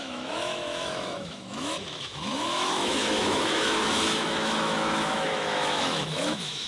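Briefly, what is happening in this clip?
Formula offroad race buggy's engine revving hard, its pitch rising and falling again and again.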